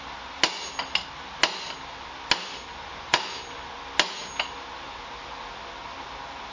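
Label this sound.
hammer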